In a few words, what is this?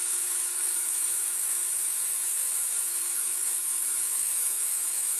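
belt sharpener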